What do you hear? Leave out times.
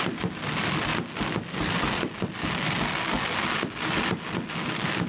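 Aerial firework shells bursting in a dense, unbroken barrage.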